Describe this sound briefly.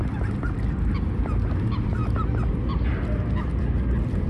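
Ducks foraging at close range, giving many short, soft calls scattered through, over a steady low background rumble.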